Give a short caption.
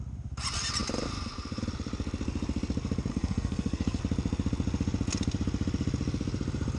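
Dirt bike engine idling.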